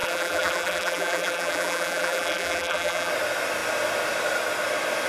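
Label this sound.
heat gun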